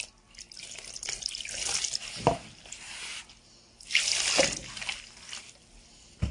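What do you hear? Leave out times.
A bare hand mixing wet baghrir batter in a bowl: squelching and sloshing of liquid worked into flour.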